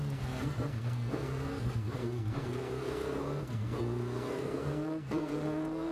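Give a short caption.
Onboard sound of an open-cockpit racing sports car's engine, revving up and dropping back again and again as the car accelerates, brakes and changes gear through a slalom course.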